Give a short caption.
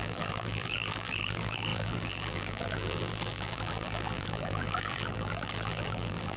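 Small canal stream flowing and trickling steadily, under a low steady hum, with a few short clicks from handling scattered through.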